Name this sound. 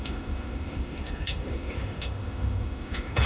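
Lego bricks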